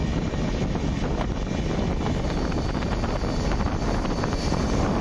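Wind buffeting the microphone held out of a moving passenger train's open door, over the steady rumble of wheels on track as another passenger train runs past on the adjacent line.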